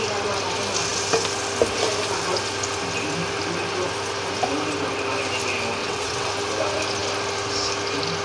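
Butter sizzling and frying as it melts in a hot nonstick wok, with a few light taps and scrapes of a spatula pushing the lumps around.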